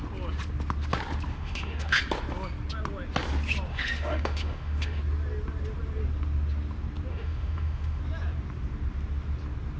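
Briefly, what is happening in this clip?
Tennis rally on a hard court.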